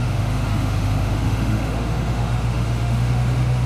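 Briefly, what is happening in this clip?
Heavy diesel engines of a Tata truck tractor and a backhoe loader running loud and steady as they work a loaded trailer through deep mud.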